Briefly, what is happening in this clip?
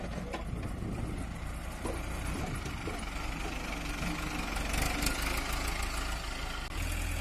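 Diesel engine of a Mahindra Arjun Ultra 555 DI tractor running steadily under load as it hauls a trailer full of soil.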